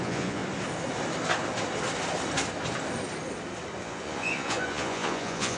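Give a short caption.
Container flat wagons of an intermodal freight train rolling past close by: a steady rumble of wheels on rail with irregular sharp clicks and knocks as the wheels cross rail joints.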